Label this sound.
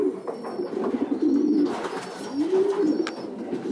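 pigeon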